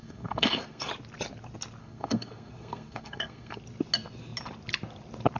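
People eating fish noodle soup: quiet chewing with scattered light clinks of utensils against a bowl.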